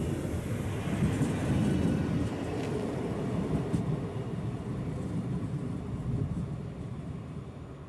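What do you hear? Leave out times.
Deutsche Bahn class 623 LINT diesel multiple unit pulling away.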